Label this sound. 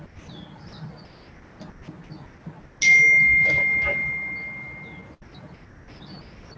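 notification ding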